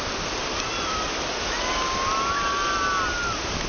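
Steady rush of whitewater rapids pouring over rock. Faint drawn-out calls rise over it from about halfway through.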